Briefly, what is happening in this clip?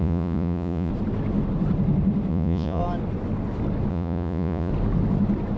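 Steady wind and water noise around a small open fishing skiff at sea.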